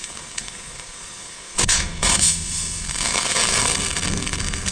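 A sharp crack, a second crack about half a second later, then a hiss lasting a couple of seconds.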